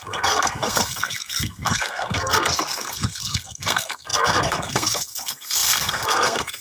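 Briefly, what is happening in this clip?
Seawater sloshing and lapping against a small wooden boat's hull in uneven surges, with irregular splashes.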